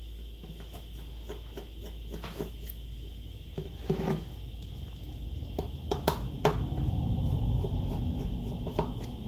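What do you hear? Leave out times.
Small clicks and taps of tools and loose metal and plastic phone parts being handled on a workbench during a smartphone teardown.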